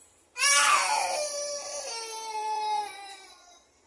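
A toddler crying: one long, loud wail that starts about half a second in, slides down in pitch and trails off near the end.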